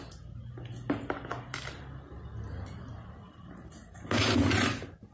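Clinks, knocks and scraping as an electric motor stator, its finned housing holding freshly placed copper coils, is handled and shifted on a workbench during rewinding. A louder rattle lasting under a second comes about four seconds in.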